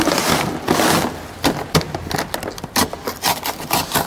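Paper bag of charcoal briquettes being handled on a steel grill grate: the paper crinkling and rustling, with the briquettes inside shifting and knocking against the grate in many sharp clicks.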